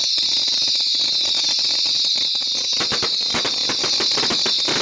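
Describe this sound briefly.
Ground fountain fireworks spraying sparks: a steady high hiss laced with falling whistles.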